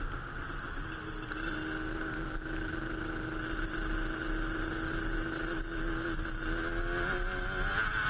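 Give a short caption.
Yamaha Banshee ATV's 350 cc twin-cylinder two-stroke engine under way, its pitch rising and falling again and again as the throttle is opened and eased off.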